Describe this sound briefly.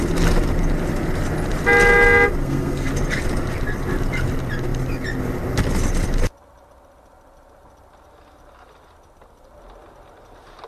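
Loud engine and road noise from inside a moving vehicle.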